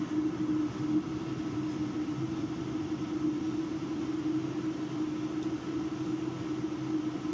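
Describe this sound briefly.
Steady drone of an MBTA Red Line subway car heard from inside the car, a low hum with a constant tone running under it.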